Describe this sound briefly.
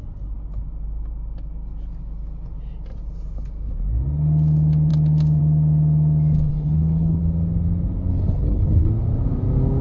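Honda HR-V Sport AWD on the move: low road rumble.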